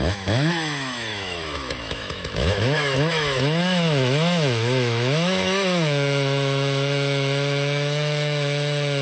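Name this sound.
chainsaw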